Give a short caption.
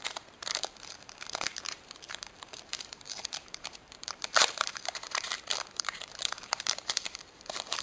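Foil wrapper of a Pokémon trading-card booster pack crinkling and crackling in the hands as it is handled and torn open.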